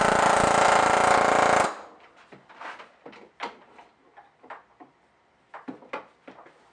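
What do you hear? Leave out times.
Pneumatic air hammer flow-forming the flange of a thin sheet-aluminium wing rib over a form block.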